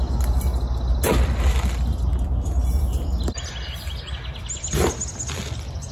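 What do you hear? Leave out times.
Outdoor garden ambience: birds chirp now and then over a low hum, and a few short sharp knocks sound at intervals.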